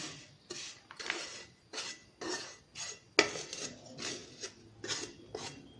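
Wooden spatula scraping crumbly roasted semolina-and-sugar mixture across a nonstick kadai and onto a plate, in a string of short scrapes about two a second.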